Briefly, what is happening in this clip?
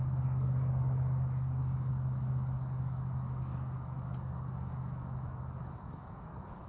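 Steady high-pitched chorus of insects chirring, running under everything.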